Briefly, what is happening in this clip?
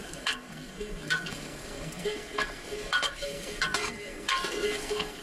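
Food frying and sizzling in a metal pan while a metal spoon stirs it, giving repeated sharp clinks and scrapes against the pan.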